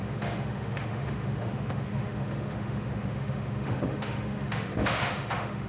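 Kitchen sounds at a gas stove: a steady low hum throughout, with a few light clicks and one sharper knock about four and a half seconds in as pans and utensils are handled.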